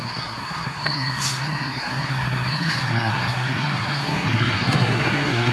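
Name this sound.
cricket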